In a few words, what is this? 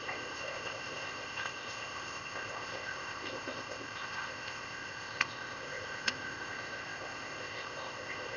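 applause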